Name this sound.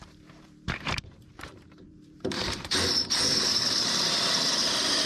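power drill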